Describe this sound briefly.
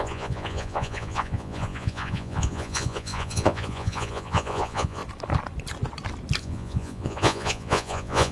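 Close-miked wet chewing of a mouthful of dumpling and ramen noodles: a dense run of irregular wet clicks.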